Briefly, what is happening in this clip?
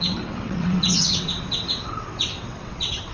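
Birds chirping.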